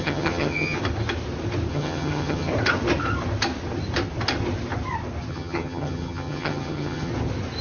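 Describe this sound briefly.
Swan pedal boat being pedalled: a steady low rumble of its paddle drive churning water, with irregular clicks and knocks from the pedal mechanism.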